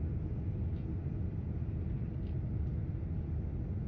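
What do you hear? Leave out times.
Jet airliner cabin noise on final approach, heard from a window seat over the wing: a steady, dense low rumble of engines and rushing air that holds an even level throughout.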